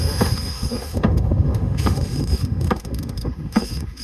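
Wind rumbling on the microphone aboard a fishing boat, with short knocks about once a second, as choppy water slaps the hull.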